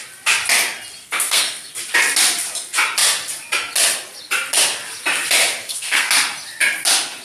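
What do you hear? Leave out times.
Mason's steel trowel working cement plaster.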